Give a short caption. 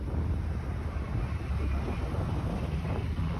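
Wind buffeting the microphone over the steady rumble of a moving vehicle.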